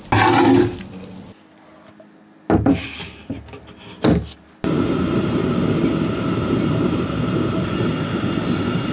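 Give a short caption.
A knife chopping through bone-in chicken pieces and striking a wooden cutting board, in irregular single knocks and short clusters.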